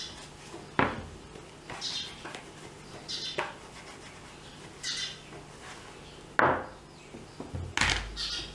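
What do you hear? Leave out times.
Plastic food containers and lids being handled on a table: several sharp clicks and knocks.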